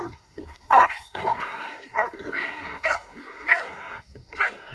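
Hog-hunting dogs barking and yipping in short, sharp calls, two loud ones in the first second and several smaller ones after, as they hold a small boar hog.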